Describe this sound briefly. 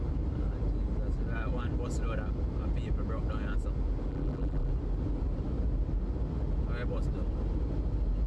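Steady road and engine noise inside a car cruising at highway speed: a loud, low rumble with no breaks. Faint voices come and go over it.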